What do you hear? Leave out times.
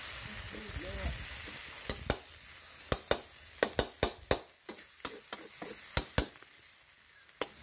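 Rice noodles (mee Korat) stir-frying in a wok over a strong flame.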